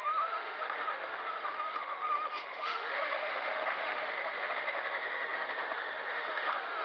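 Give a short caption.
Electric RC truck's motor and geartrain whining, heard from on board the truck.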